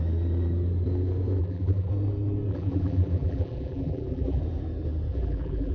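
Honda sport motorcycle riding along at a steady pace: the engine runs with a deep, steady rumble, mixed with wind noise on the bike's microphone.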